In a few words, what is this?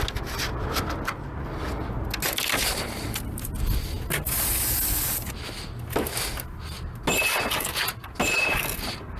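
drill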